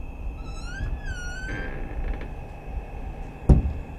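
A high, wavering meow-like call, rising then falling, about a second in. Then a rustle of bed linen being shaken out, and a single sharp thump near the end.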